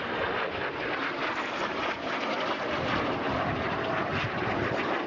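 An aircraft flying overhead, with steady engine noise.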